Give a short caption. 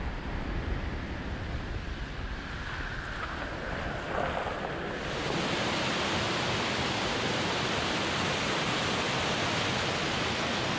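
Wind buffeting the microphone over a vehicle rolling along a dirt trail.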